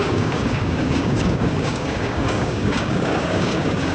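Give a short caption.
Freight train of hopper cars rolling past at close range: a steady clatter of steel wheels on the rails, with rapid sharp clicks as the wheels cross the joints.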